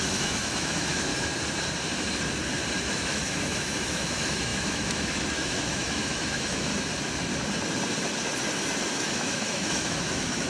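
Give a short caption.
Freight train wagons (tank cars and hopper cars) rolling past: a steady noise of steel wheels on rail.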